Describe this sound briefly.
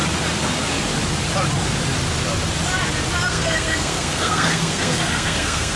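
Sightseeing bus driving, heard from inside the cabin: a steady low engine hum under even road and tyre noise.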